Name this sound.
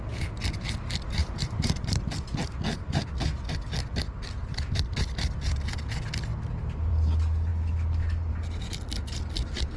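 fish scaler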